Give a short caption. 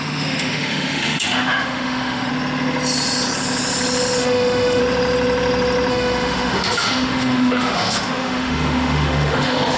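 TYM T264 compact tractor's diesel engine idling steadily.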